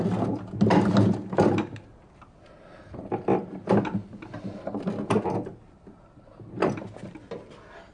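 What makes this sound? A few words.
mechanism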